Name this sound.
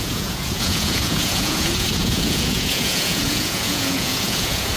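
fountain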